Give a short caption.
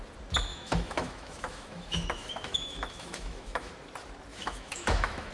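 Table tennis rally: the ball clicks off the rackets and the table in a long, irregular exchange, with a few short squeaks of shoes on the wooden floor.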